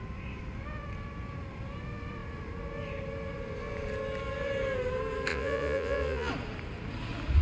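DJI Mavic Air quadcopter's propellers humming faintly, the pitch shifting as the motors change speed and falling sharply about six and a half seconds in. Wind buffets the microphone with a low rumble near the end.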